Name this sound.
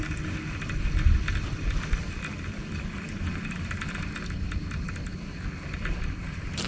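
trolling motor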